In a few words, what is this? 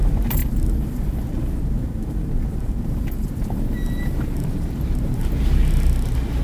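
car engine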